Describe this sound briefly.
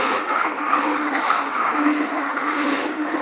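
A hand float rubbing and scraping across wet textured wall coating, a continuous scraping swish as the float is worked over the plaster.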